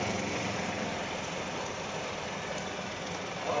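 Golf cart's small gas engine running under throttle as the cart accelerates from a crawl to about 13 mph, with a steady noise of wind and tyres. A voice exclaims "whoa" near the end.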